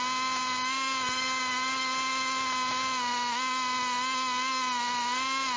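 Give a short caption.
Lawn mower running steadily, a continuous high-pitched motor whine whose pitch wavers slightly as it moves over the grass.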